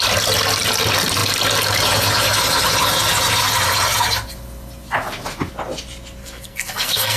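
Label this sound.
pouring water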